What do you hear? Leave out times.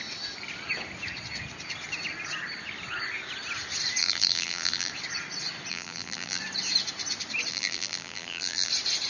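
A colony of baya weavers chattering and chirping, many small calls overlapping, swelling in louder spells now and then.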